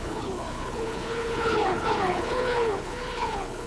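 Indy cars' turbocharged V8 engines passing one after another: several overlapping engine notes that fall in pitch as the cars go by, one held for a second or so before it drops.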